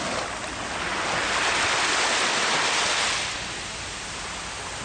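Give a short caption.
Ocean waves washing up onto a sandy beach.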